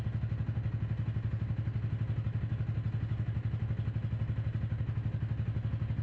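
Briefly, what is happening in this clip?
Engine running steadily at constant speed: a loud, low, even drone that does not change throughout.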